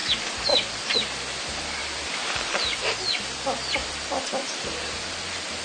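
Chickens clucking, with short high falling calls repeating irregularly over a steady hiss.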